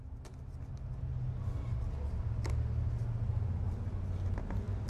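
A low vehicle engine rumble that slowly builds. Over it come a few sharp clicks from a screwdriver prying at a plastic hose clamp.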